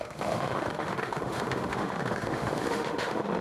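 Skateboard wheels rolling over brick and concrete paving: a steady, gritty rumble that starts about half a second in after a couple of knocks, with scattered clicks from the rough surface.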